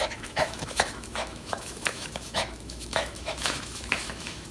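Small Chihuahua-type dog panting quickly in excitement as it greets its owner, with many light, irregular clicks and scuffs.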